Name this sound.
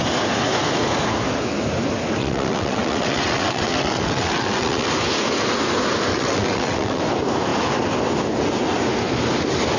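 surf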